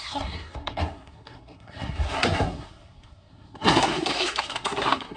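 Car front-end parts being wrenched off by hand, the plastic and metal of the grille and radiator cracking and breaking in three loud bursts with sharp snaps between them.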